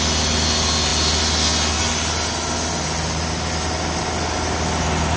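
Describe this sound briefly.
Engine-driven TimberKing band sawmill running steadily while its blade cuts through two pine logs at once.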